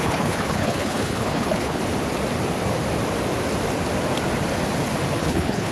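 Steady rush of a rocky mountain river running through white-water rapids over boulders.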